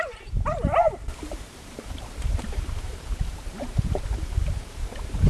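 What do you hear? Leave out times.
A dog whining.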